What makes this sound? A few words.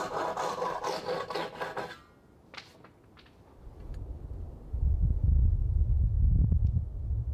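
mallet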